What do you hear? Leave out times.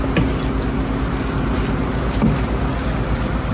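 Lo mein noodles and vegetables being stirred and tossed with a wooden spatula in a nonstick frying pan on low heat, giving a faint steady sizzle with a few soft scrapes over a steady low hum.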